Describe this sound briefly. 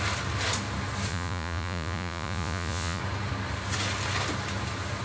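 A steady low machine hum, unchanging throughout, with a few faint soft crackles now and then.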